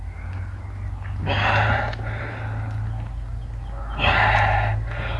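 A man breathing out hard through the nose and mouth in two long, forceful blasts, about one and four seconds in, with a shorter one after the second, as he strains to tear a deck of playing cards in half with his hands.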